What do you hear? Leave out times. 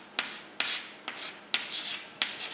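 Chalk writing on a chalkboard: faint, irregular scratches and taps as each stroke of a word is drawn.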